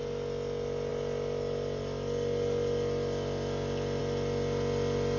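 A power tool's motor running steadily with a hum, turning the screw of a homemade coil-spring compressor as it squeezes the spring. It gets slightly louder about two and a half seconds in.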